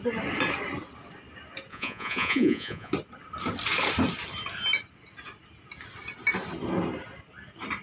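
Metal spoons clinking and scraping against plates and bowls as several people eat, in scattered short clicks with a louder clatter about four seconds in.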